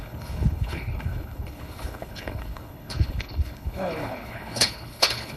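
Chain-link fence gate rattling and knocking as a person climbs onto it, with dull thumps and two sharp metallic clicks near the end. A short falling vocal sound, a grunt of effort, comes about three and a half seconds in.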